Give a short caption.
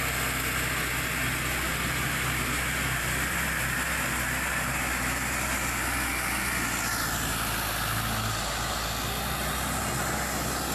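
Solis 60 HP tractor's diesel engine running at a steady speed as the tractor drives on steel cage wheels through a flooded paddy track. The low engine hum sits under a constant hiss.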